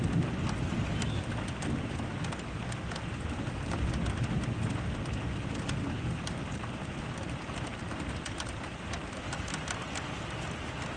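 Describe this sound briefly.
Steady rain during a severe thunderstorm.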